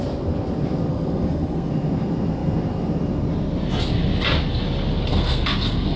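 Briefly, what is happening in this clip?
Toronto streetcar running along the track: a steady rumble of wheels on rail with a low motor hum.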